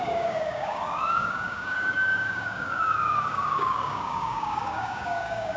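A siren wailing, its pitch gliding slowly down and then back up, twice over.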